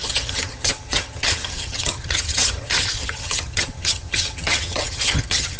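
A deck of tarot cards being shuffled by hand: a steady run of quick, irregular card snaps and flicks.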